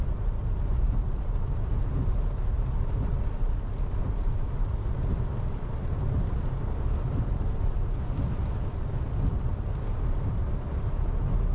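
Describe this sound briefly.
Mahindra Bolero's diesel engine and tyres running slowly on a wet, flooded road, a steady low rumble mixed with the even hiss of heavy rain, heard from inside the cabin.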